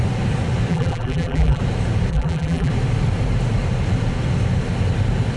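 Steady low rumble of a Jeep driving on a snow-covered road, heard from inside the cabin: engine and tyre noise at an even level.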